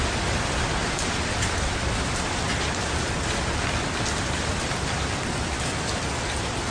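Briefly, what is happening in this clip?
Colored pencil scratching steadily across kraft paper while shading.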